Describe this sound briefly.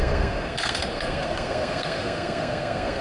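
Steady rushing outdoor noise, with a few light clicks and taps from handling the fishing rod, line and phone while holding up a caught trout.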